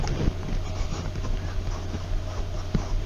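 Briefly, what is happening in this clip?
A TWSBI Diamond 580 fountain pen's broad steel nib writing letters on Clairefontaine 90 gsm paper, in quick, irregular light strokes with small ticks. The nib is ultra smooth and gives only a soft scratch.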